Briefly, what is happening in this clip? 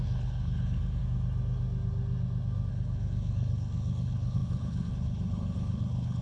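Union Pacific diesel locomotive engines running at a steady, constant throttle with a deep low hum, as a freight train moves along the main line.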